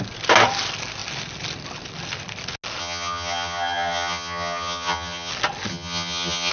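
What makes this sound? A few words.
rooster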